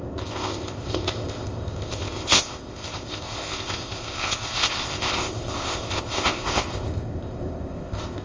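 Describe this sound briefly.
Thin plastic polybag crinkling and crackling as pajama joggers are handled and pulled out of it, with scattered sharp crackles.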